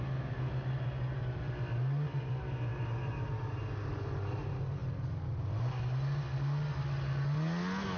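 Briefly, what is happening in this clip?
Snowmobile engine revving up and falling back again and again as the sled rides through deep snow, its pitch rising and dropping with the throttle. The sound changes abruptly several times.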